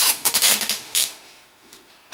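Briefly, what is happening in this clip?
Clear plastic film crinkling and rustling in several short bursts as it is handled and smoothed by hand over a woven cane grille panel.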